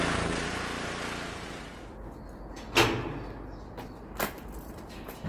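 A dense rushing noise that cuts off abruptly about one and a half seconds in, then the rattle and clanks of a large wheeled steel stair platform being pushed over tarmac, with a loud clank about two and a half seconds in and smaller ones after.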